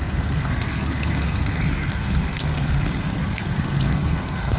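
Light rain falling, a soft steady patter with scattered single drips close by.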